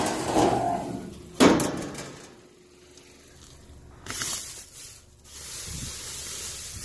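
Plastic bags crinkling and rustling as they are handled and pulled open, with a few soft bumps. A sharp click comes about one and a half seconds in.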